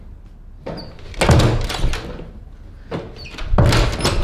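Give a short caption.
Heavy banging on a door.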